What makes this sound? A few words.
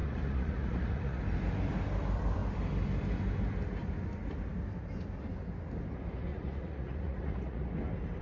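freight train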